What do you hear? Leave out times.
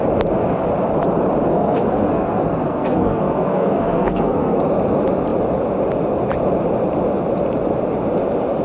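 Mountain stream water pouring over a rock ledge in a small waterfall, heard close up as a steady, dense rush.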